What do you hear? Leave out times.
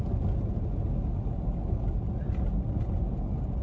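Steady low road and engine rumble inside a moving SUV's cabin, with a woman's voice talking on and off, faint under the noise.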